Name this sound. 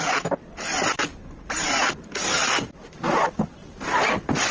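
cordless drill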